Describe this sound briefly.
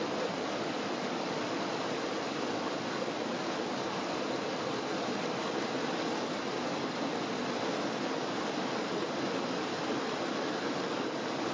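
Shallow river rapids rushing over boulders: a steady, even rush of white water.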